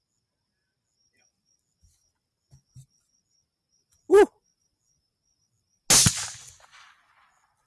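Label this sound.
gunshot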